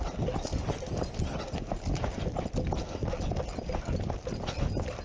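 Footsteps on a grassy dirt track, a run of dull thuds from someone walking briskly.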